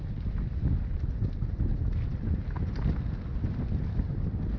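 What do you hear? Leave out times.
Wind rumbling on an action camera's microphone while riding a mountain bike along a bumpy dirt trail, with scattered clicks and rattles from the bike.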